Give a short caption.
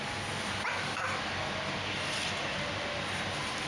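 A potted plant tipping over onto a tile floor.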